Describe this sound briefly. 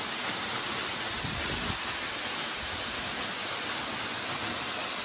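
Waterfall plunging into its pool: a steady, even rush of falling water, with wind buffeting the microphone in low, uneven gusts.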